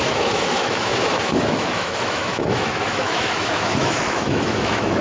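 Ground spinner firework (chakri) spinning close by with a steady, loud hiss of burning sparks and a few short pops.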